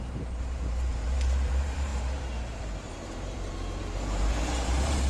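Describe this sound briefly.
Heuliez GX187 articulated city bus pulling away from a stop.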